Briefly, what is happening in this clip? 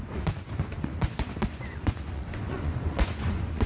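Aerial fireworks shells bursting in quick succession.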